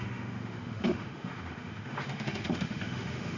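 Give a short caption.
Motorcycle engines humming as scooters ride past, with scattered sharp metal clinks of hand tools being handled.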